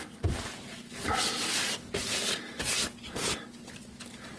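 Blue shop towel rustling as it is unfolded and spread out by hand, in several short bursts that die down about three and a half seconds in.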